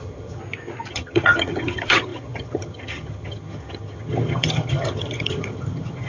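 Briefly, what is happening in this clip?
Close-up wet chewing and mouth sounds from a person eating curry and rice by hand: moist smacking with sharp clicks, in several stretches with short pauses between.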